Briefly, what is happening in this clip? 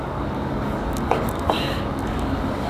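Steady low rumble of a vehicle's engine running, growing a little louder.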